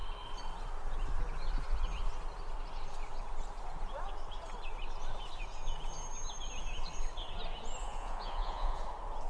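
Small birds chirping and singing in scattered short calls, over a low rumble.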